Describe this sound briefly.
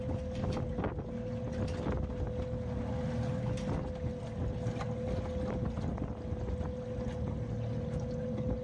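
Strong gusting wind buffeting the microphone.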